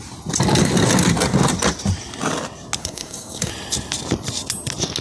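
Handling noise and clatter at a car door: rustling and scraping with a dense run of sharp clicks and knocks for about a second and a half, then scattered single clicks and a louder knock at the very end.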